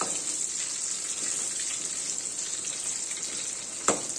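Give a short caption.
Batter-coated green chillies (mirchi bajji) deep-frying in hot oil in a kadai, a steady sizzle.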